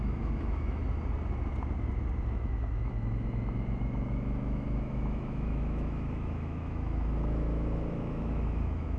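Honda Africa Twin adventure motorcycle's engine running under way on a gravel road, with wind and road noise. The engine note climbs from about two and a half seconds in as it pulls harder, and drops back near the end.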